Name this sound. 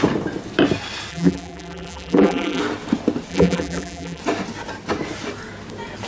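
hammer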